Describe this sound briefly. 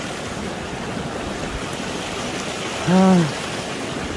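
Steady rushing of a mountain valley stream.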